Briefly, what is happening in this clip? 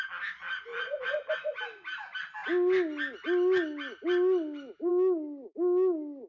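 Bald eagle's rapid, high-pitched chattering chirps.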